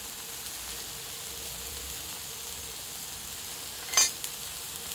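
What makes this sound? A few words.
frying patty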